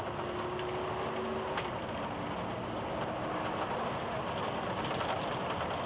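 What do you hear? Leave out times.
Volvo Olympian double-decker bus heard from on board while under way: its engine and drivetrain run steadily under the loud, constant rattling of the bodywork.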